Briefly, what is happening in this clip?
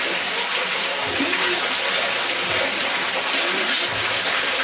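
Water falling in many thin streams and drops from an overhang down a mossy rock face, splashing steadily onto rock and pooled water below.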